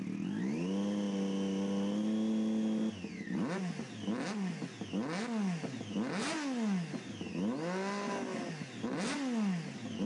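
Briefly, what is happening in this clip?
Triumph Daytona 675's three-cylinder engine, through an Arrow race exhaust, revved while the bike stands still.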